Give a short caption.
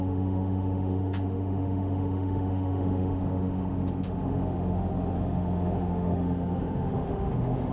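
Rally car engine heard from inside the roll-caged cabin of a Ford Fiesta, cruising steadily on a paved road with a constant droning hum.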